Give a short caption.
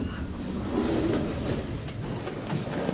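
Asea-Graham traction elevator coming to a stop at a floor: the low hum of the travel fades, a few sharp clicks follow.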